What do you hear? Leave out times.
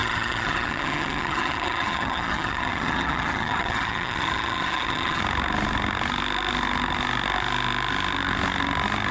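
Steady motor drone of a pole-mounted olive harvester running as its comb works through the branches.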